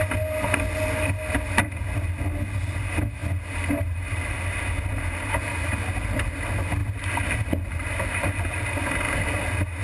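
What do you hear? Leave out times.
Strong wind buffeting the microphone of a deck-mounted camera on a heeled-over racing sailboat: a loud, steady low rumble over the rush of water and spray along the hull.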